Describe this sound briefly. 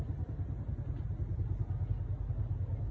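Road traffic noise from a jam of stopped cars and motorbikes: a steady low rumble of idling engines.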